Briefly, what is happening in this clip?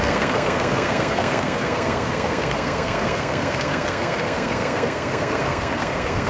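Small moorland stream running over stones, a steady rushing of water.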